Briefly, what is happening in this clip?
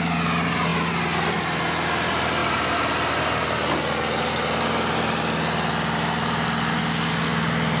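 Farm tractor's diesel engine running hard under load while pulling the weight sled.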